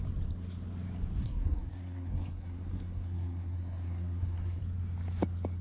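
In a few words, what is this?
engine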